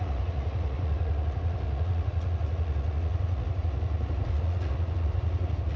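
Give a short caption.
Steady low engine and road rumble inside the cab of a large truck cruising on a highway.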